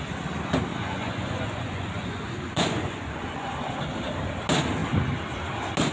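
Hammer blows on the bonnet of a Manitou backhoe loader: sharp single knocks about two seconds apart, a light one about a second in and three hard ones after it, the last at the very end, over steady background traffic noise.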